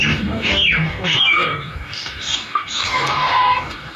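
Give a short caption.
Goat bleating over and over in short, repeated calls.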